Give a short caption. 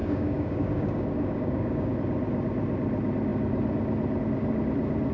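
Mercedes-Benz Citaro bus's rear-mounted OM 457 hLA diesel engine, a 12-litre straight-six, idling with the bus standing still.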